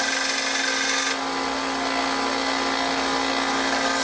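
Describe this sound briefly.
1x30 belt sander running steadily while a quarter-inch high-speed steel lathe tool bit is ground against the belt, over a constant motor hum, with a shop vacuum running alongside.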